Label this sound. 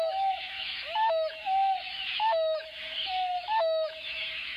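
African wild dog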